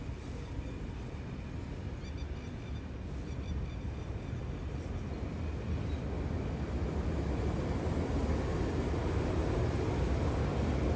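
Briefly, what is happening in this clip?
Long heritage passenger train rolling past on the track beside the platform.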